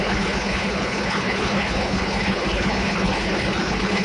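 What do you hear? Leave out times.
Large engine lathe running with a steady mechanical hum from its motor and gearing.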